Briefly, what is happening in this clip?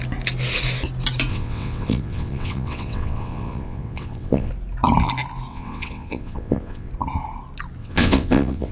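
Instant noodles being slurped and chewed.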